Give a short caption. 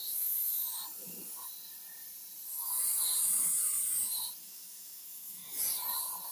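Compressed-air blow gun firing short and long blasts of hissing air, one after another, blowing water out of the mower's fuel parts.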